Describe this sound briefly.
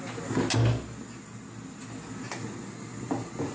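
Aluminium pot lids and cookware being handled on a gas stovetop: a series of separate knocks and clanks with short metallic ringing.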